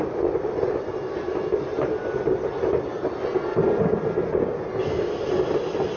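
Continuous rumble and crackle of many distant fireworks going off at once, with scattered bangs and a heavier boom about three and a half seconds in.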